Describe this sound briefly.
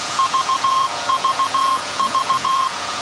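Morse code from the 1924 Alexanderson alternator transmitter SAQ, heard as a single high beep keyed on and off in dots and dashes as the message is sent. A steady machine-hall noise runs underneath.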